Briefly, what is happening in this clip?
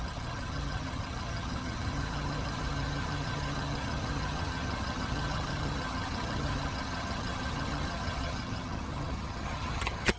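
Audi RS3's turbocharged 2.5-litre five-cylinder engine idling steadily with the hood open, breathing through a freshly fitted carbon Eventuri intake.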